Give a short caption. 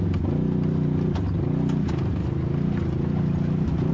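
A motor vehicle's engine running continuously.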